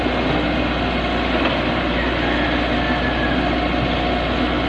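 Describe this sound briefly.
Tracked excavator's diesel engine running steadily while it works.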